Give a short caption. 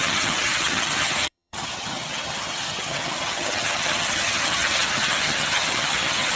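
Fast water gushing and frothing over grass and leaves as a steady rushing noise.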